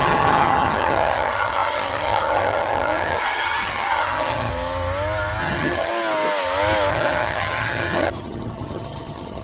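Petrol earth auger's small engine running at high revs, its pitch wavering up and down as the bit bores a planting hole in the ground; the engine note drops away sharply about eight and a half seconds in.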